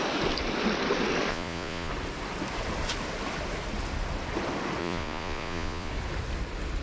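Wind buffeting the microphone over sea waves washing against rocks. About a second and a half in the sound turns duller, with more low wind rumble.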